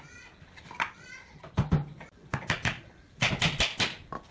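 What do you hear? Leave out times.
Nails being driven into pallet wood with the back of a hatchet: sharp knocks in short runs with pauses between.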